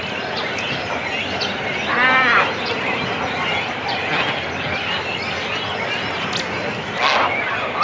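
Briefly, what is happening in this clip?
Cormorant nesting colony at close range: a continuous din of chicks and adults calling on the nest.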